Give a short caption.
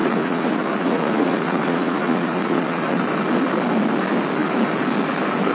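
Steady rushing wind buffeting the microphone on a ship's open deck, a rough, even noise without any distinct tone.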